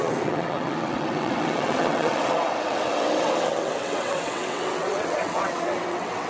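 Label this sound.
car engine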